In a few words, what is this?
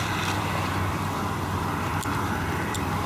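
vehicle engine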